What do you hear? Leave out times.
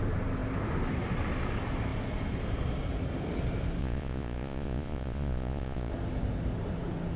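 City road traffic.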